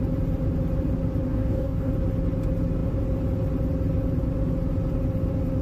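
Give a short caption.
Combine harvester running steadily at working speed, heard from inside its cab while its unloading auger empties grain into a truck: a constant machine drone with a steady hum.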